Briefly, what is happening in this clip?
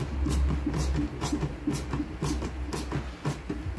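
A screw being driven by hand with a screwdriver into a Land Rover door-top frame.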